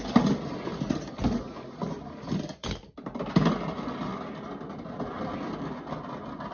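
A dense, continuous rattling clatter made up of many small sharp knocks, with a short break about two and a half seconds in.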